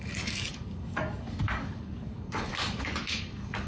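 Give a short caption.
Handling noise close to the microphone.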